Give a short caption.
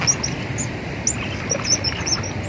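Birds chirping.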